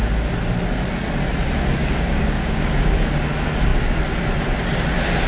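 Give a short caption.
Car driving in traffic: a steady low rumble of engine and tyre noise with a faint hum.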